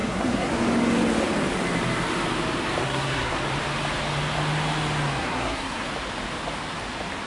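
Road traffic on a rain-wet street: tyres hiss on the wet tarmac over a passing vehicle's engine hum. The hiss swells to its loudest about a second in and eases off near the end.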